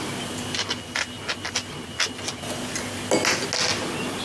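Small metallic clicks and ticks of a wire trace, treble hook and pliers being handled while the wire is twisted on. There is a scatter of light ticks in the first half, then a few louder clicks about three and a half seconds in.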